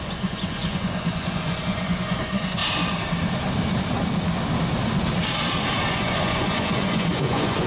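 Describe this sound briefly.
Narrow-gauge steam train approaching and passing close by.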